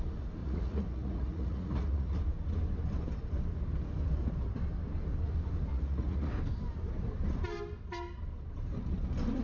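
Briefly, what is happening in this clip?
Vintage electric tram running along the track, heard on board: a steady loud rumble of wheels and motors on the rails, with scattered clicks.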